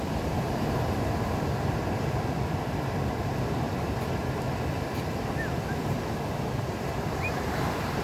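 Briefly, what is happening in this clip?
Ocean surf breaking on a sandy beach.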